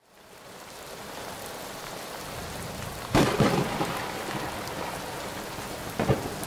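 Thunderstorm: steady rain falling, with a loud thunderclap about three seconds in and two smaller cracks near the end.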